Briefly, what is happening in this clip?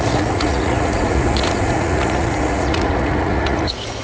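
A surf-casting rod swung through a cast.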